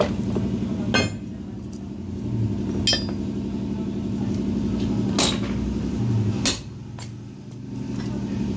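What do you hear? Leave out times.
A hammer striking a drift to drive a new bronze bush into a connecting rod's small end.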